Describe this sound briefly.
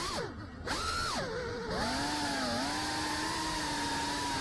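Brushless motors and propellers of an FPV quadcopter whining at a steady high pitch, heard through the onboard camera.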